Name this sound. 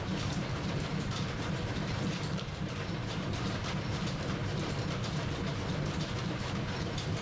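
lathe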